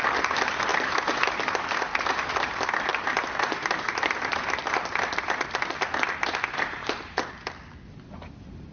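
Audience applauding, the clapping thinning out and stopping about eight seconds in.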